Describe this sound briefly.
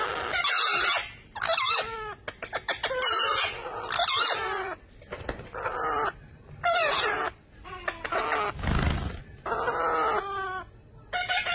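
Pet parakeets (Indian ringneck and Quaker parrots) calling close to the microphone.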